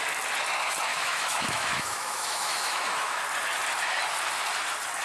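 Garden hose spray nozzle on a shower setting, water spraying steadily onto plant leaves and soil in a raised bed.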